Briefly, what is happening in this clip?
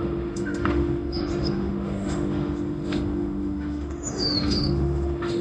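Small birds chirping in scattered short, high calls among trees, over a faint steady low hum.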